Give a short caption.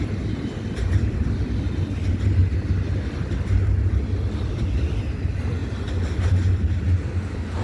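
Double-stack intermodal well cars rolling past, a steady low rumble of steel wheels on rail with occasional faint clicks.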